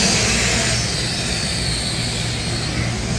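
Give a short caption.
MJX X600 hexacopter's motors and propellers buzzing in flight.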